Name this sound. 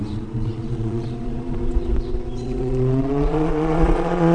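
motorcycle exhaust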